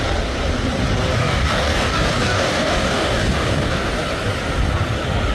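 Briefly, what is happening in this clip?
Small waves breaking and washing up a sandy beach, with wind rumbling on the microphone and faint voices in the background.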